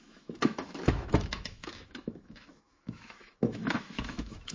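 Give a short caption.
Irregular clicks, knocks and thunks of hands working on a Henry vacuum's plastic top housing: a T15 Torx driver undoing the screws that hold it together and the plastic shell being handled apart.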